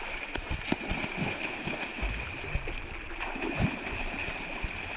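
Water gurgling and splashing under a steady high-pitched whine, with a few soft knocks.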